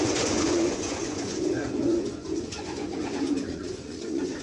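Homing pigeons cooing together: a steady stream of low, overlapping coos from several birds.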